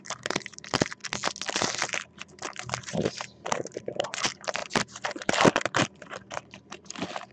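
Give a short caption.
Trading card packs being torn open, their wrappers crackling and crinkling with many sharp clicks, in two longer spells of tearing and handling.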